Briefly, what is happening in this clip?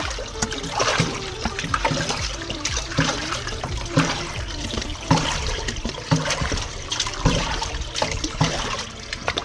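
Wastewater gushing and splashing into a drain pit around a PVC pipe.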